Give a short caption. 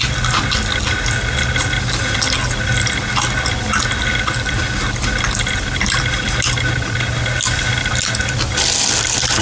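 Close-miked wet chewing and lip-smacking of a mouthful of chicken qorma.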